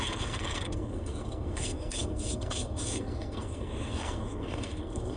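Potato chips being chewed: a string of faint, irregular crunches, clustered from about two to three seconds in.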